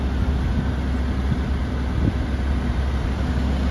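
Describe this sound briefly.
Link-Belt 145X4 excavator's diesel engine running at a steady idle, a constant low hum.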